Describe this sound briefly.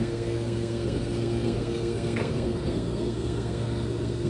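Hydraulic scrap-metal baler running: a steady hum from its hydraulic power unit as the ejector cylinder pushes a compressed bale of aluminium scrap out of the chamber.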